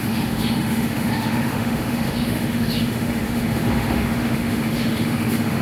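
Small birds chirping in short, scattered high notes over a steady low hum.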